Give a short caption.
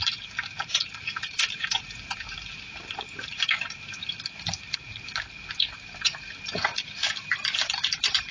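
Egg frying in a little oil in a small non-stick pan on a portable gas stove: hot oil sizzling with irregular crackling and spitting pops around the egg white.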